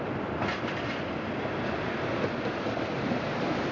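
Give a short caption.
British Rail Class 37 diesel locomotive with its English Electric V12 engine running as it pulls into the platform, growing steadily louder as it draws near and passes.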